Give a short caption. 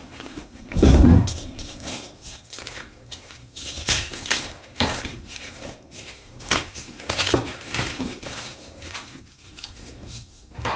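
Hands crushing and crumbling blocks of plain white and pink-dyed gym chalk into powder and shards: irregular dry crunches and crackles, with the crumbly rustle of loose chalk between them.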